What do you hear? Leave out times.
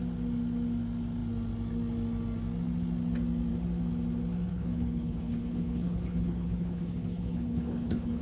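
Compact excavator's diesel engine running steadily close by.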